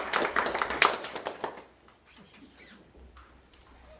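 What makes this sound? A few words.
applause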